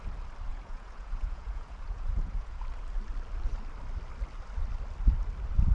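Small mountain creek flowing, a steady watery hiss, with irregular low rumbling on the microphone that is heaviest about four and a half to five and a half seconds in.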